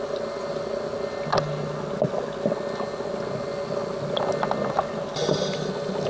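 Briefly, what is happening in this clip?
Scuba diver breathing through a regulator underwater.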